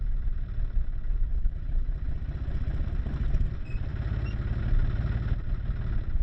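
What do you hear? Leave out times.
John Deere tractor's diesel engine running steadily at low revs.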